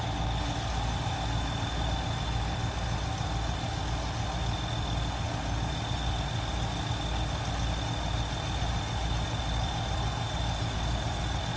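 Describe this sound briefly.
Heavy engines of a floating sand-dredging barge and a working crawler excavator running steadily, a low pulsing rumble with a thin, steady high whine.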